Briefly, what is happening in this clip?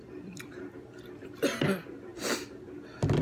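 Juice poured from a large plastic jug into a drinking glass, a liquid pouring and dripping sound.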